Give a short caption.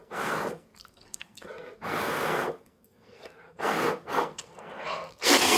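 Instant ramen noodles being slurped and chewed close to the microphone.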